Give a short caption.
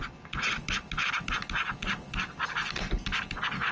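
Stylus tapping and scratching across a tablet screen as handwritten letters are drawn, many quick clicks and short scrapes, faint.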